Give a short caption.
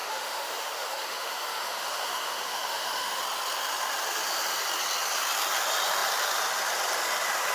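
O gauge model train running on its track.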